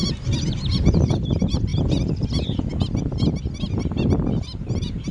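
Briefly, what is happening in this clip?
A flock of birds calling, with many short calls overlapping throughout.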